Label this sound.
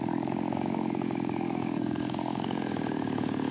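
chainsaw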